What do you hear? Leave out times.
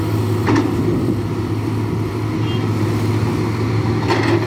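Diesel engines of Tata Hitachi 370 hydraulic excavators running steadily under working load.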